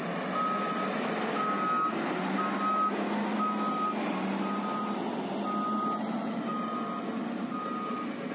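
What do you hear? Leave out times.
Motor grader's diesel engine running steadily under load while levelling the road base.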